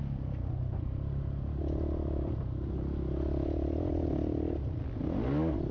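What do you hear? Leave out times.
450 cc motocross bike engine heard on board, with its revs rising and falling again and again as the rider accelerates and backs off. A few short knocks come through over it.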